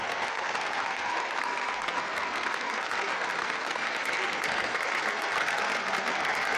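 Large concert audience applauding: dense, steady clapping. The last low notes of the band stop right at the start.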